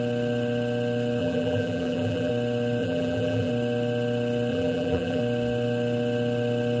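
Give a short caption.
Electric pottery wheel's motor running at a constant speed with a steady hum.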